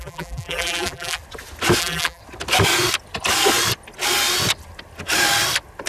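Cordless drill-driver run in about seven short bursts, backing screws out of the hut's wooden boards.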